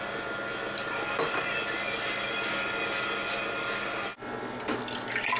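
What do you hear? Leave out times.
Kitchen handling sounds: scattered clicks and taps of a knife and a plastic margarine tub as margarine is spread on a pancake, over a steady low hum.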